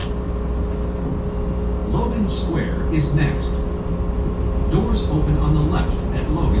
Logan Square, Chicago, IL, USA - CTA Blue Line train from Belmont to Western
Part of my morning commute on a Blue Line train beginning underground at Belmont CTA station, through the above-ground, elevated station at Western.
Tascam DR-40.
August 2012